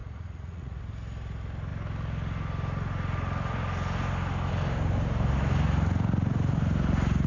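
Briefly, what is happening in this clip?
Bell Boeing MV-22 Osprey tiltrotor's twin turboshaft engines and proprotors running steadily.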